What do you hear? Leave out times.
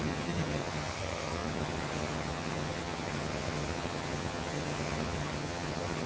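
Steady rush of Blakiston Falls pouring through a narrow rock gorge.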